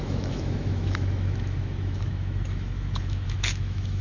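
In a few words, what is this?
background noise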